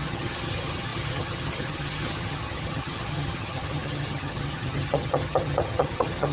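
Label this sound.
wooden spoon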